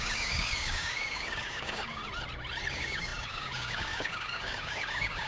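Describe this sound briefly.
Whine of a 1:12 scale LDRC LD-P06 Unimog RC truck's electric motor and gearbox, its pitch rising and falling with the throttle as the truck crawls over rocks.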